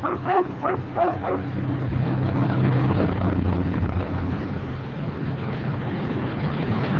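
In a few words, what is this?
dog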